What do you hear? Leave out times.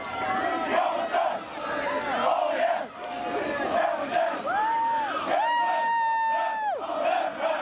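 A crowd of voices yelling and cheering, with long drawn-out shouts rising above the din.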